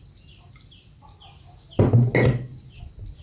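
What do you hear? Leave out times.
A few hard knocks on a wooden tabletop as the meat grinder's metal parts and the glass plate are handled.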